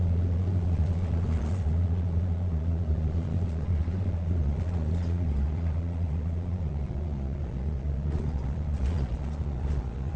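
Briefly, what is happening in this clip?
City bus under way, heard from inside the passenger cabin: a steady low drone from the drivetrain, with road noise and a faint whine, shifting in pitch a few times as the bus changes speed.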